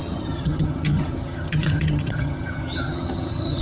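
A few faint computer keyboard keystrokes, scattered and irregular, over a low steady electrical hum.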